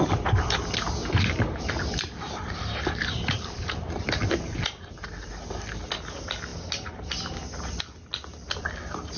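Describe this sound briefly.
Close-miked eating by hand: mouthfuls of rice and fried pork pickle chewed with irregular wet smacks and clicks, and fingers squishing and scooping rice on the plate.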